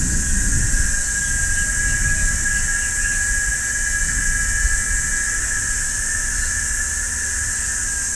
Universidade Federal do Recôncavo da Bahia - Avenida Alberto Passos, 294 - Centro, BA, 44380-000 - Pé de Sumauma da UFRB
Captação feita com base da disciplina de Som da Docente Marina Mapurunga, professora da Universidade Federal do Recôncavo da Bahia, Campus Centro de Artes Humanidades e Letras. Curso Cinema & Audiovisual. CAPTAÇÃO FOI FEITA COM UM PCM DR 50.PÉ DE SUMAUMA DA UFRB PRÓXIMO A REITORIA EM CRUZ DAS ALMAS-BAHIA.